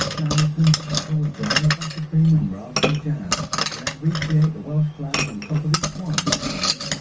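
Metal bar spoon scooping ice cubes from a glass of ice and dropping them into a highball glass: a quick, irregular run of clinks and rattles of ice and metal against glass.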